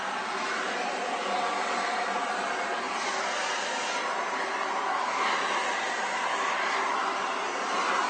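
Handheld electric heat gun blowing steadily as it heats a propeller blade. It cuts out briefly near the end.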